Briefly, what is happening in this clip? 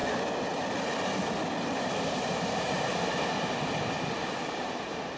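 Locomotive-hauled train of Corail coaches passing through at speed.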